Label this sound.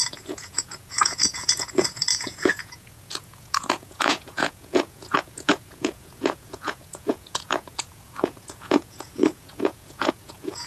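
clay chewing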